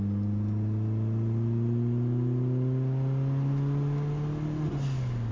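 Mk2 Volkswagen Golf GTS engine on a third-gear pull, revs climbing steadily for about five seconds. Near the end the throttle closes with a brief hiss and the revs fall away.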